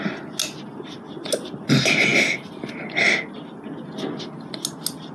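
A plastic bottle of thick white glue being squeezed hard upside down while the glue barely flows: a few sharp plastic clicks, with two short airy puffs between them.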